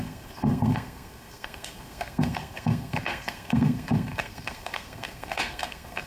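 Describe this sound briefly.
Hands working on RC car parts: a string of irregular small clicks and light knocks, the sound of plastic parts being handled and fitted.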